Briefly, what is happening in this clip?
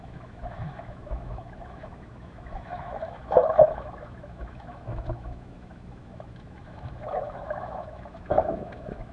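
Muffled underwater sound of shallow sea water heard through a submerged camera: a steady watery crackle and swish.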